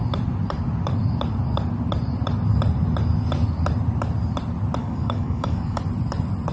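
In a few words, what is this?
golf ball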